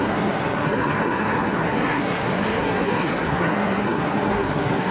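Jet engines of a Boeing 737 airliner running steadily on the ground, a constant rushing hiss with no rise or fall in power.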